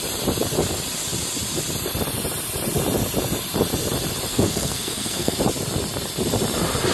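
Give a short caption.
Air hissing steadily out of a Toyota Land Cruiser's tyre valve as the tyre is deflated for driving on sand.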